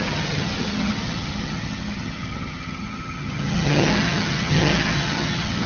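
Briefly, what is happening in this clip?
A 2012 Holden Commodore's 3.0-litre V6 is started: a starter click.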